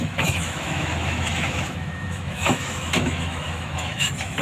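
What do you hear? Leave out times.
Vibratory pile driver running as it drives a steel sheet pile into the ground: a steady low hum from the vibrating head and its machine, with scattered sharp clicks and knocks.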